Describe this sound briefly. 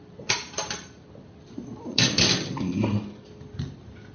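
Small precision screwdriver clicking and ticking against the screws and metal parts of a graphics card as its cooler is unscrewed, with scattered light taps.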